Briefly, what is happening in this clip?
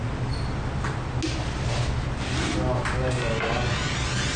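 Sharp clicks and knocks as a phone is handled and clamped into a screen-glass cutting machine.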